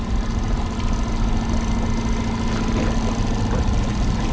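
Boat motor running steadily at trolling speed, a constant hum, with wind rumbling on the microphone.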